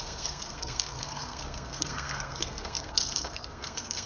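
Thin plastic wrapper crinkling between the fingers as it is picked apart, in quick irregular crackles.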